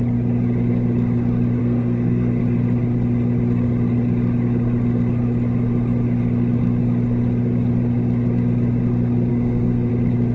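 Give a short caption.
Steady low hum of a reef aquarium's pumps, picked up underwater through a waterproof camera housing.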